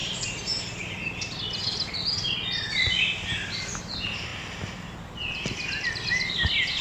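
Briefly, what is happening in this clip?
Woodland birdsong, several songbirds singing at once.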